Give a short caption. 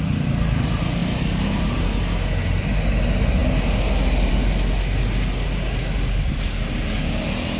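Street traffic rumbling by.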